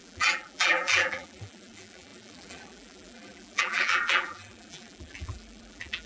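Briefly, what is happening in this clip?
Light metallic clinking and clattering of small parts and tools handled at an aluminium bicycle rim.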